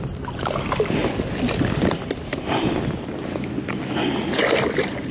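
Handling noise as a black sea bass is reeled up and brought aboard a kayak: scattered clicks, knocks and rustles over a steady low background, with one louder burst about four and a half seconds in.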